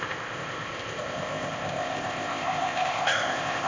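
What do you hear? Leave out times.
Go-kart engines running as karts lap the track.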